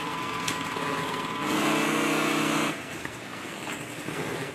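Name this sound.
sewing machine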